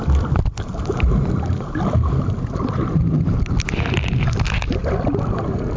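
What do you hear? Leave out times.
Low, steady boat rumble with water gurgling and occasional knocks, heard from below the waterline.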